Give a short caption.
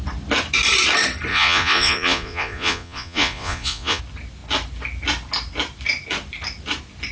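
A person chewing food with the mouth closed.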